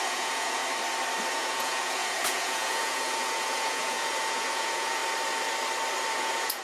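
NF-9000 variable frequency drive's cooling fan running with a steady rush and a thin whine, with a small click about two and a half seconds in. Near the end a click comes and the fan and whine cut off and die away: the drive has tripped on an overheat fault after its temperature-sensor connector was shorted.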